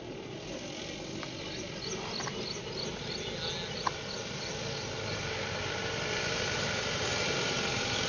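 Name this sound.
vehicle engine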